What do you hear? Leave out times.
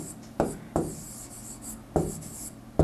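Stylus writing on a tablet screen: about seven short, sharp taps as the pen strokes land, with faint scratchy rubbing between them.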